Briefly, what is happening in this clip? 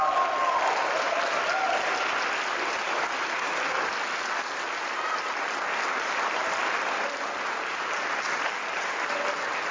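A concert-hall audience applauding steadily.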